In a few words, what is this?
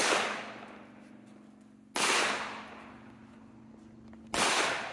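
pistol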